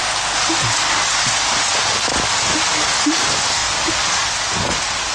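Steady rain falling, an even hiss, with a brief tap about three seconds in.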